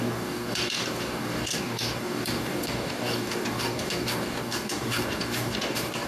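Small metallic clicks and taps of a brake-line bolt and crush washers being handled and threaded by hand into a rear brake master cylinder, a few louder clicks clustered about half a second in. A steady low hum runs underneath.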